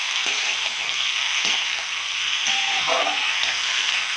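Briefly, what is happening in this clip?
Silkworm pupae sizzling as they stir-fry in a wok, a steady hiss, with the spatula scraping and tapping against the pan now and then.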